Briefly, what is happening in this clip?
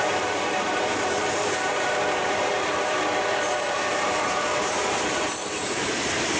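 Norfolk Southern freight train at a grade crossing.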